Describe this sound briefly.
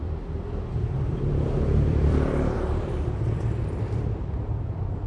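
City street traffic on a paving-stone road: a steady low rumble of cars.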